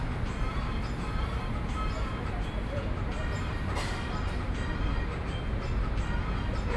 YongJing Park, Taipei City - Sitting in the park
Sitting in the park, Far from the construction site noise, Birds singing
Sony PCM D50+ Soundman OKM II
Taipei City, Taiwan, 27 April 2014